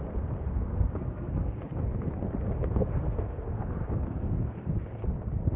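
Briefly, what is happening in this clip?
Steady rumble and gravel crackle of a Subaru Outback Wilderness's Mickey Thompson Baja Boss A/T tyres rolling over a dirt-and-gravel track, heard from a camera mounted low on the car beside the wheel.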